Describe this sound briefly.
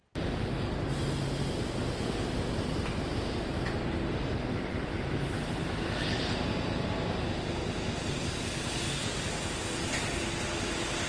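Milking parlor equipment running: a loud, steady machine noise from the milking system's vacuum pump and milker units.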